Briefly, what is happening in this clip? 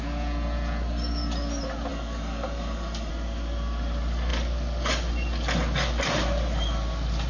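Excavator's diesel engine running steadily with a deep hum, with a few sharp knocks and clanks from the machine working.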